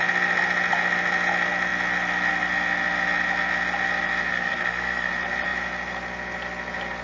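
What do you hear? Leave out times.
Tchibo bean-to-cup coffee machine running as it brews into a mug: a steady mechanical hum with a high whine.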